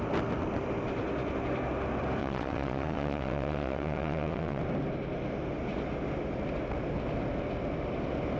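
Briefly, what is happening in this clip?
Riding a motorcycle at road speed: wind rushing over the camera microphone, with the bike's engine running underneath and its note shifting as the rider speeds up.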